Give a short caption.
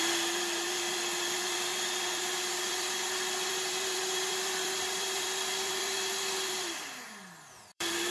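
Electric stand mixer's motor whirring as its twin beaters mix flour, coconut and water into a thick cake batter.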